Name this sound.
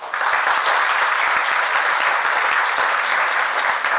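applause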